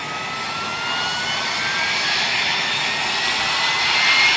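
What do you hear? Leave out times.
Mil Mi-26 helicopter's turbine engine spooling up on start.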